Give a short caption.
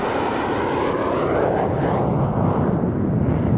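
F-16 fighter jet's engine flying low past on landing approach with its gear down.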